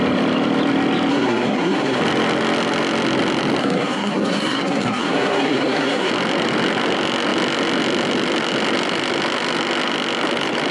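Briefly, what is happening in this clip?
A vehicle engine running while driving along a rough gravel road, heard from on board.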